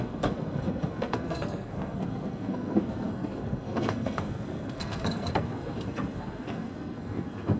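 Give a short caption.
Miniature 15-inch-gauge passenger carriages rolling past on the track, their wheels rumbling with irregular clicks and clatters over the rails.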